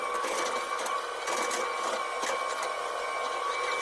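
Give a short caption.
Excavator running under load, heard from inside the cab: a steady engine and hydraulic whine that dips in pitch several times as the boom and bucket work, over frequent knocks and rattles.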